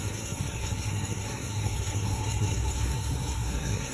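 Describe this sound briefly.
ROEST sample coffee roaster running with a steady low hum from its fan and drum motor.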